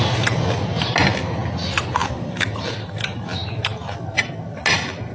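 Eating sounds of roast pig (lechon): scattered short, crisp clicks and crackles as the meat and skin are picked apart by hand and chewed. Two sharper snaps stand out, about a second in and near the end.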